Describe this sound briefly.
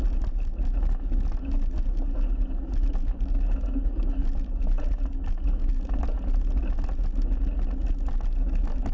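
Steady riding noise picked up by a handlebar-mounted camera: a loud low rumble and hum with frequent small knocks and rattles as it goes over the path.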